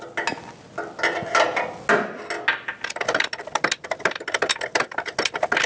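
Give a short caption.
Metal wrench clinking against the new oxygen sensor and exhaust pipe as it is fitted and snugged down.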